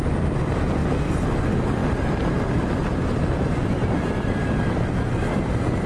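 Motorcycle riding at a steady speed: a constant low rumble of engine and wind noise on the microphone, unchanging throughout.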